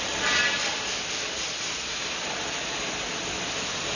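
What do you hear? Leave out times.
Steady industrial din of a workshop of robotic welding cells running: a continuous noisy hum with a few brief swells.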